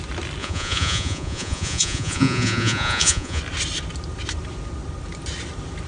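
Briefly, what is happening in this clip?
A styrofoam cup being handled, with a sharp click and a scrape, over a low steady rumble inside a car's cabin.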